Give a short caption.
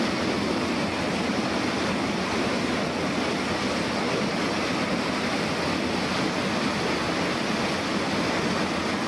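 Small motorboat under way: a steady rush of water along the hull and wind on the microphone, over the low drone of the boat's engine.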